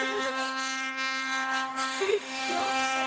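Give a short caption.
A lorry air horn held in one long, unbroken blast, with people's voices calling over it.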